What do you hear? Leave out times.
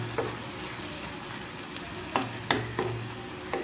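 Sliced onions and chopped tomatoes sizzling in hot oil in a pan, with a steady frying hiss. A stirring utensil scrapes and knocks against the pan in irregular sharp clicks as the mixture is stirred.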